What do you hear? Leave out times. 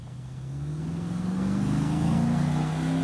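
Lifted Jeep Grand Cherokee WJ's 4.7-litre V8 accelerating as it drives past.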